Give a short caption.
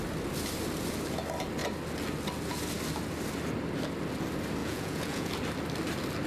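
A steady rushing rumble with a low hum, over faint light taps of a kitchen knife on a wooden cutting board as raw fish fillets are sliced.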